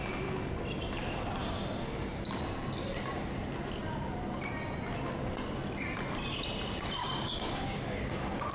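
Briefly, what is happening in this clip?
Badminton rallies: many sharp clicks of rackets hitting the shuttlecock, with thuds of players' feet on the wooden court floor, over a steady background of voices in a large hall.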